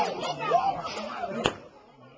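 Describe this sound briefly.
Aerial fireworks bursting.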